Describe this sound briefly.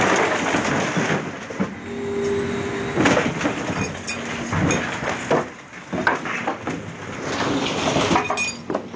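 Rear-loading garbage truck's compactor crushing old wardrobe panels in the hopper: wood and fibreboard cracking and splintering with repeated sharp snaps and knocks, over a steady machine hum.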